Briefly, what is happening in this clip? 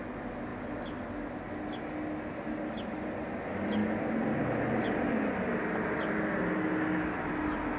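Mercedes-Benz S500L's V8 engine running as the car drives slowly past at low speed.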